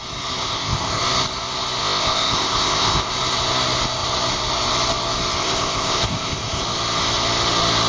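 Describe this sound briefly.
Dirt bike engine running under way.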